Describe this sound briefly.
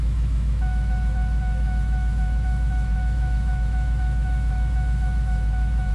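Ford SVT F-150 Lightning's supercharged V8 idling with a steady low rumble while the truck sits in gear, being run through each gear so fluid fills the newly installed 4R100 valve body.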